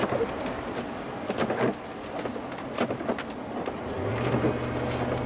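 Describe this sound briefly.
Inside a truck driving slowly through falling snow: steady engine and road noise, with irregular knocks as the windshield wipers sweep heavy, wet snow off the glass and clumps of snow hit the windshield.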